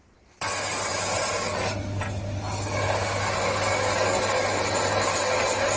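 Bandsaw running with a steady motor hum while its blade cuts through a small brass bar, a continuous rasp of blade in metal. It starts abruptly just under half a second in.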